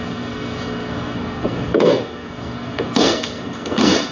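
Three sharp plastic clicks, about a second apart, as a Mercedes W211 third brake light is pressed down and its tabs snap into the trunk lid. A faint steady hum runs underneath.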